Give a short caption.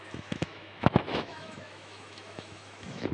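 Irregular knocks and thumps of things being handled and bumped.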